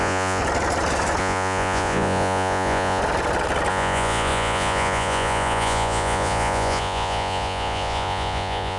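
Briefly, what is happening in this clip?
Tractor engine running steadily, with a handful of brief sharp knocks scattered through it.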